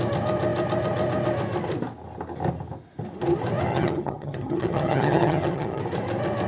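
Sewing machine stitching bias binding around a neckline, running in spurts: it stops briefly about two and three seconds in, and its pitch rises and falls as the speed changes.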